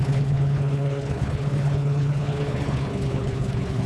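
Gravely riding mower's engine running at a steady speed as the mower drives across grass, an even hum with no change in pitch.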